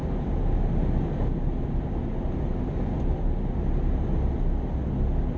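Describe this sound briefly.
Heavy diesel construction machinery running steadily: a continuous low engine rumble that holds an even level throughout.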